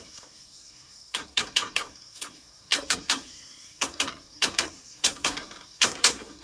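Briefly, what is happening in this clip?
Split-bamboo strips clattering and knocking against the bamboo slats of a coop wall as they are woven in by hand, in quick runs of clicks with short pauses between. A steady high insect drone runs underneath.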